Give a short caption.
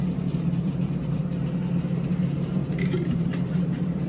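A steady low mechanical hum.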